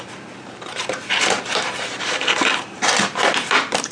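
Stiff painted paper flaps of a Dylusions art journal being folded shut and pressed flat by hand: paper rustling and rubbing starting about a second in, with a few sharper flaps and slaps near the end.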